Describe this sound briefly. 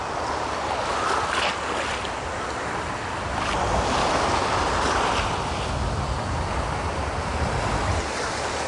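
Small Black Sea waves breaking and washing over the shallows.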